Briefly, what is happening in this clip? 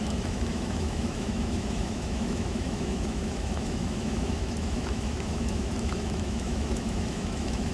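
Fast-flowing river water rushing steadily, with faint scattered ticks of raindrops.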